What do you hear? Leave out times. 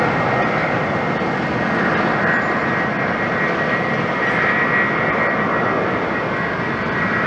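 Airbus A330-300 jet engines spooling up to takeoff thrust.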